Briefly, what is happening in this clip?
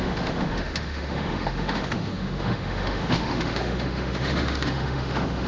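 Off-road 4x4's engine running as it crawls over rough grassy ground, heard from inside the cab, with a few light knocks and rattles.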